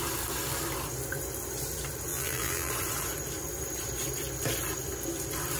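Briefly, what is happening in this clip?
Kitchen faucet running onto fish fillets in a stainless steel sink as hands rub and rinse them under the stream.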